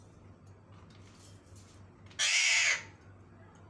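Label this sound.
parakeet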